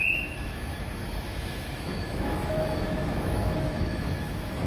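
E217 series commuter train's doors closing while it stands at the platform, over a steady rumble. A short high tone sounds at the start and a dull thump comes near the end.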